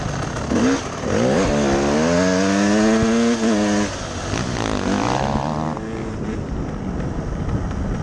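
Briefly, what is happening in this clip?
Dirt bike engine revving up and down as the rider works the throttle and gears on a trail, with wind noise on the helmet microphone.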